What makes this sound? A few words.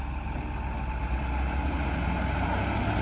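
truck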